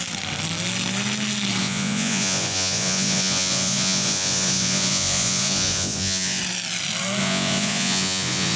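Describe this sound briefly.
Loud string trimmer engine revving up and down as the line cuts through tall, thick grass.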